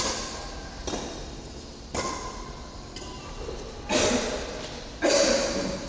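Badminton rackets hitting a shuttlecock back and forth in a rally: sharp smacks about once a second, each echoing briefly in a large hall.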